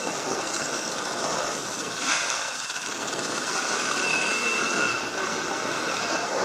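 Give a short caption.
Dirt bike being ridden, its engine heard under heavy wind rush across the bike-mounted camera.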